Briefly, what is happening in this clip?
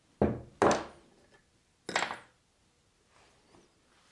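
Hand tools and metal motor parts handled on a wooden workbench while an electric motor is taken apart: small clicks and rattles.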